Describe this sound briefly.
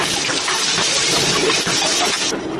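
Dishes and utensils clinking and clattering as they are rinsed and loaded into a drawer dishwasher, over steadily running tap water.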